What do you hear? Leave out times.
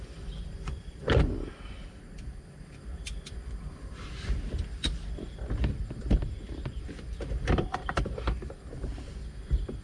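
Plastic console trim and a screwdriver knocking and clicking as a car's centre console is screwed back together.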